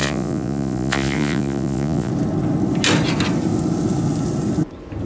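Thick dry-aged pork chops sizzling as they sear on a 320-degree cast-iron grill grate, with three sharper bursts of sizzle or contact, about half a second, a second and a half, and three seconds in. The sound dips briefly near the end.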